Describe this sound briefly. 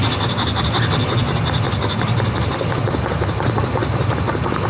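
Boxer dog in labor panting rapidly and steadily through contractions.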